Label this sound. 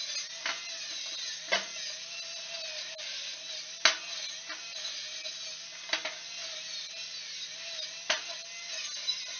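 angle grinder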